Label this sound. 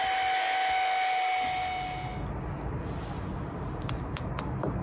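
power drill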